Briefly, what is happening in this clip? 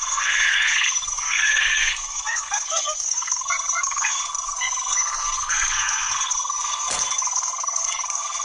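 Night-time chorus of frogs calling in repeated bursts over a steady high-pitched hum.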